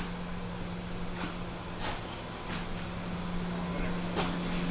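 Footsteps walking along a jet bridge, about one and a half steps a second, over a steady low hum.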